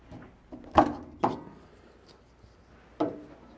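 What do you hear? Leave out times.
Laser printer's spring-loaded plastic lid hinge worked by hand against its stiff spring: several sharp clacks.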